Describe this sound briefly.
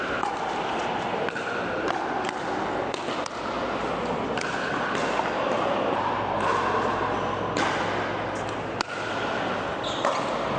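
Pickleball paddles striking the ball in a rally: a string of sharp pops at irregular intervals, some louder and some fainter, over a steady din of background noise.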